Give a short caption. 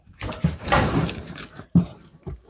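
Large cardboard shipping box being torn and pulled open: irregular scraping and ripping of cardboard, with a few sharp knocks.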